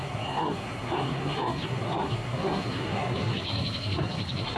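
Cheetah panting hard in quick, even breaths, about two a second, exhausted after a high-speed chase. Birds chirp over it, and a fast high trill comes in over the last second and a half or so.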